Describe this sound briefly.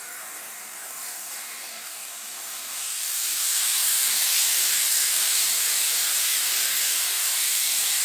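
LNER A4 Pacific steam locomotive 60007 Sir Nigel Gresley venting steam.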